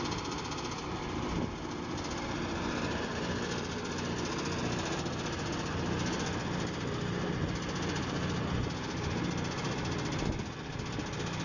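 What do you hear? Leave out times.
Power rice thresher running steadily, driven by its Kubota RD 65 single-cylinder diesel engine, while paddy is being threshed.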